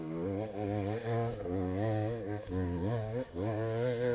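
Enduro dirt bike engine running at low speed, its pitch rising and falling about once a second as the throttle is opened and closed.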